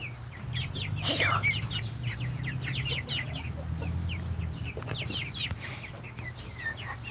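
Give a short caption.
A pen of half-grown chicks, mostly Easter eggers, peeping continuously in many short, high, falling calls.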